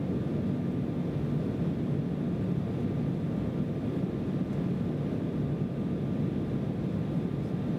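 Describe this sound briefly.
Steady cabin noise of an Embraer ERJ-170 airliner in flight: the low, even rumble of its CF34 turbofan engines and the rush of air past the fuselage, with a faint steady high whine.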